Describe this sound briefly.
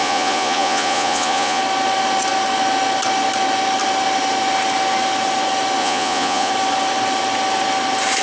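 Steady high-pitched electrical whine with a light hiss from the workbench equipment.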